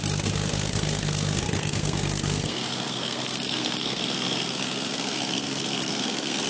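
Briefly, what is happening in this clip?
Megola motorcycle's rotating five-cylinder radial engine, built into the front wheel, running on the stand with the wheel spinning, its speed stepping up and down a few times.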